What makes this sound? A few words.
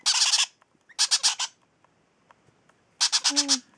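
parrot chick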